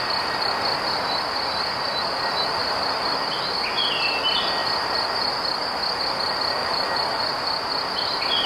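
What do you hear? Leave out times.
Cricket chorus: a steady high pulsing trill over a constant hiss of background noise.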